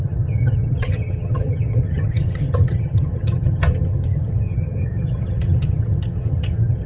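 A lull with a steady low hum and scattered small clicks and taps, with a few faint chirps.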